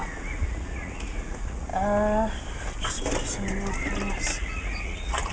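A person humming or murmuring three short, level low notes, with brief rustling and a couple of light knocks as items are handled.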